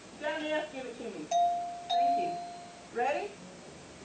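A bell struck twice at the same pitch, about half a second apart, each strike ringing clearly and then fading, with brief bits of talk before and after.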